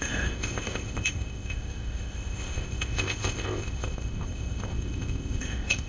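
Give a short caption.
Handling noise from a small brass cannon being turned and moved on cloth: light metallic clicks and knocks.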